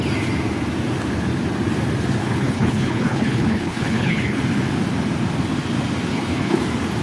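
Steady low outdoor rumble, with three short high chirps that fall in pitch, spaced a few seconds apart.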